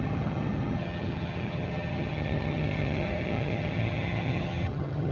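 Steady machinery drone of aircraft on the ramp, a low hum under a high whine. It gets louder about a second in, and the whine cuts off sharply near the end.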